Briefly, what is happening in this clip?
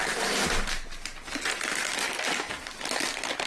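Plastic snack bags crinkling and rustling as they are handled and picked up, with a dense run of crackles.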